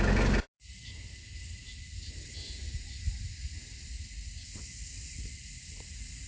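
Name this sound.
insect chorus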